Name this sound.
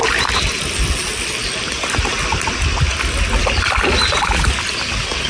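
fish splash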